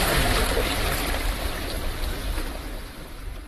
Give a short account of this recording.
Ocean waves crashing sound, Sony PCM D50